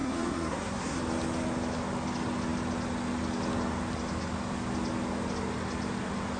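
EMD diesel locomotive engine running with a steady, even drone as the train approaches slowly, with a short hiss about half a second in.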